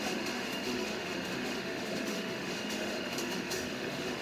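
B-15 15-litre heavy-duty dough mixer running with its paddle attachment turning in the empty stainless steel bowl: a steady motor and gear running noise.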